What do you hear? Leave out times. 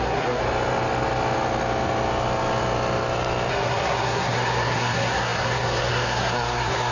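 Capsule machine's pump buzzing steadily as it brews a mate tea capsule into a mug.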